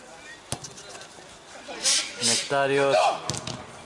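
A single sharp kick of a football, heard as one crisp knock about a second in, followed a couple of seconds later by a man's short loud shout.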